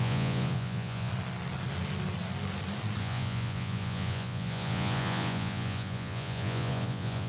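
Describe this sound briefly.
Compact demolition derby cars' engines running and revving hard, pitch rising and falling as drivers work the throttle.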